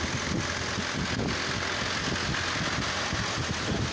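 Farm tractor's diesel engine running as the tractor drives, a steady low rumble broken by uneven low thumps several times a second.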